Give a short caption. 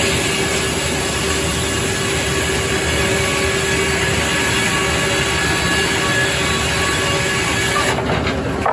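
Circular sawmill running with a steady hum.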